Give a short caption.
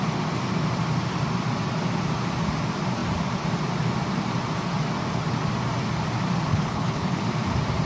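Steady low hum with a faint hiss of background noise, unchanging throughout, with no distinct events.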